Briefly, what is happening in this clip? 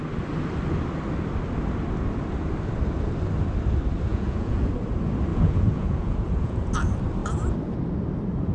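Wind buffeting the microphone over the steady wash of surf against the jetty rocks.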